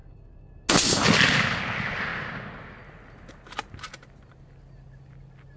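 A single rifle shot about half a second in, its report rolling away over about two seconds. A few sharp clicks follow a couple of seconds after the shot.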